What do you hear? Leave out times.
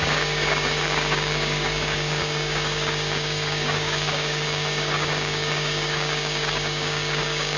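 Steady electrical mains hum on the press-room audio feed, with faint room noise under it.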